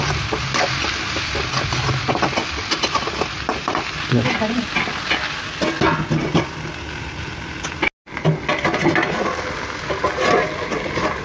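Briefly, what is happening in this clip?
A metal slotted spoon scraping and clinking against a steel kadai while onions and sliced okra fry in hot oil, with a steady sizzle.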